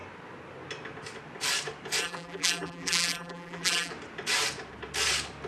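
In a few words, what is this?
ratchet wrench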